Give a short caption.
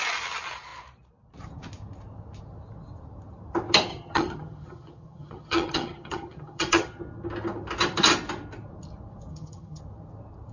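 A few sharp knocks.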